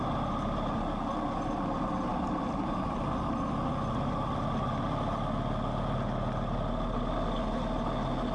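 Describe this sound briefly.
Yamaha MT-01's 1670 cc V-twin engine running steadily on the road, heard from a bike-mounted camera with wind noise. The bike speeds up.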